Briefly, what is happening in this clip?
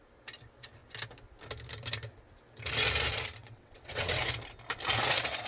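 Hydraulic floor jack let down from under a car's rear suspension, with a few light metallic clicks.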